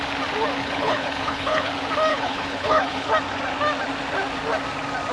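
Loud Canada geese honking, many short calls overlapping throughout, over the steady wash of a pond fountain and a low steady hum.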